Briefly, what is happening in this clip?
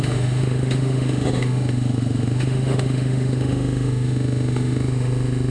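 ATV engine running at a steady, even pitch while towing at low speed, with a few sharp knocks and rattles from the machines on the rough trail.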